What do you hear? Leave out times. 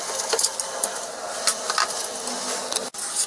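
Hand tools and small metal parts clicking and clinking against the sensor's metal housing as it is handled and unscrewed: irregular small clicks and light rattles.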